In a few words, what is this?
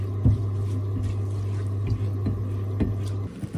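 knife chopping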